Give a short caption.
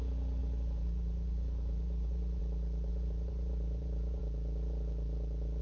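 BMW E46 M3's S54 straight-six on a cold start, heard at the exhaust tips.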